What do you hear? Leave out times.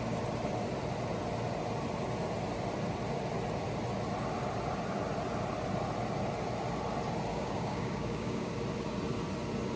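Fume extractor blower running at full speed, pretty loud and steady.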